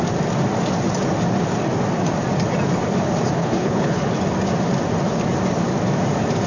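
Steady low cabin roar of a Boeing 777-200ER airliner in flight: engine and airflow noise inside the passenger cabin.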